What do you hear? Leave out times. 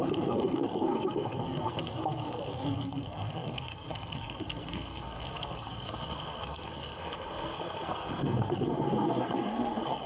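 Underwater sound of a scuba diver's regulator.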